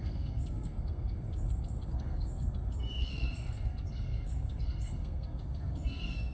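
Birds calling: quick high chips throughout and two louder calls that fall in pitch, about three and six seconds in. A steady low rumble runs underneath.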